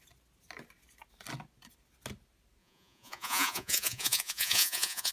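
A few faint scattered clicks, then from about three seconds in, the crinkling and tearing of a foil trading-card pack being ripped open by hand.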